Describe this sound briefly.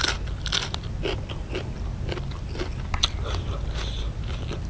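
A person chewing and biting a spicy Thai papaya salad with chicken feet and mixed seafood close to the microphone.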